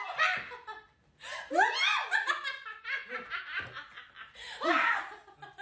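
A young woman laughing hard in repeated high-pitched bursts, with a brief pause about half a second in.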